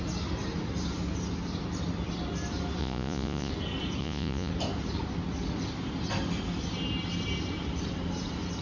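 Steady low background hum with faint, repeated high bird chirps and a few short warbles.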